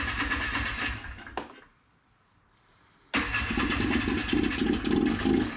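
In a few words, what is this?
ATV engine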